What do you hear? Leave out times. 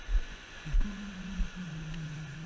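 Waves washing against the rocks of an ocean jetty, with wind buffeting the microphone in low thumps.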